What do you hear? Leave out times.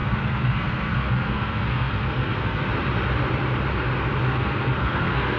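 Steady low engine drone from the airport apron while the Airbus A321 is towed.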